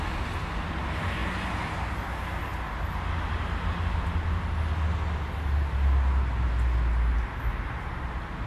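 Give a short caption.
Steady distant city traffic noise: a low, uneven rumble under an even hiss.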